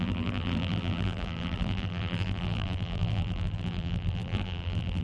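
BriSCA Formula One stock cars' V8 engines running loud and steady as the cars circulate on the track.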